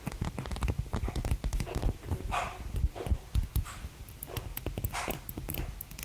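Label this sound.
object handling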